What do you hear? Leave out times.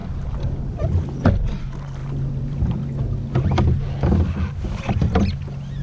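Jet ski engine idling steadily, with scattered knocks and clicks.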